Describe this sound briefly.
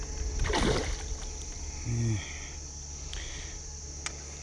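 Carp splashing and thrashing in a landing net held in shallow river water as it is released.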